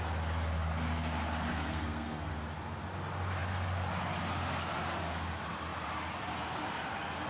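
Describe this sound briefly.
Highway traffic, cars passing close by one after another.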